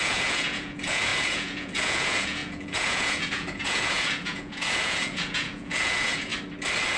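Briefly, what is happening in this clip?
Manual chain hoist being hauled hand over hand under load while lifting an engine block.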